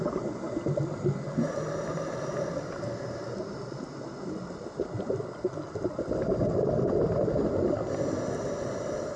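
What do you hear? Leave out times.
Scuba diver's regulator breathing underwater.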